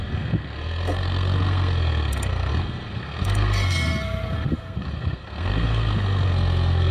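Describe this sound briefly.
Diesel dump truck engine revving hard in repeated long surges under heavy load.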